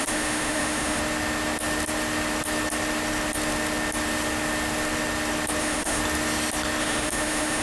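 Computer mouse clicking about fifteen times at irregular intervals, sharp short clicks, over a steady low electrical hum.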